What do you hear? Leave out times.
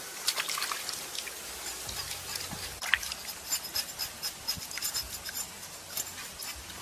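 Water splashing and dripping as a plucked duck carcass is rinsed and handled in a shallow stream.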